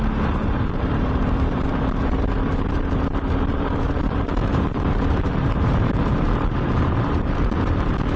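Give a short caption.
GT650 motorcycle's twin-cylinder engine running at a steady cruise, under heavy wind rumble on the microphone.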